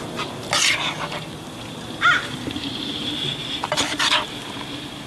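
Metal spoon scooping lentil filling from a pan and packing it into a bell pepper: a few soft scrapes and light clicks of the spoon.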